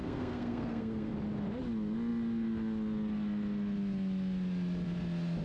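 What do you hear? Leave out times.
Honda CB1000R's inline-four engine running under way.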